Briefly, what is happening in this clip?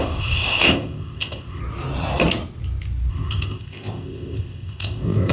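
Craft knife drawn repeatedly along a steel ruler, slicing through the paper block and card cover of a small notebook: faint scraping strokes and sharp clicks.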